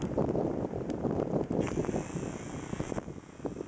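Wind buffeting the camera microphone in uneven gusts. A steady high hiss joins about halfway through.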